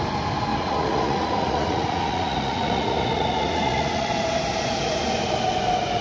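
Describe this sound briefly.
Sydney Metro's six-car Alstom Metropolis driverless electric train passing close below. Its wheels give a steady rumble on the rails, over which the electric traction drive's whine falls slowly in pitch.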